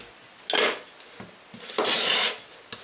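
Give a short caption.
Knife cutting small potatoes on a wooden cutting board.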